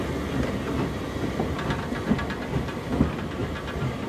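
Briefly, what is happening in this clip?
Steam locomotive running, heard from the footplate: a steady hiss of steam and the rattle of the moving engine, with a few sharp clanks.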